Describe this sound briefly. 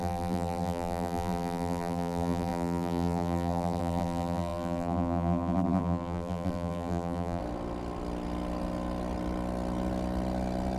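Amiga Jax 150cc scooter engine running under way, a steady drone whose pitch slowly creeps upward.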